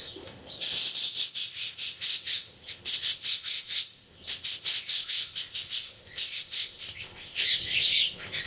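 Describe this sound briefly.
Caged budgerigars chattering and chirping in quick, overlapping runs of high chirps.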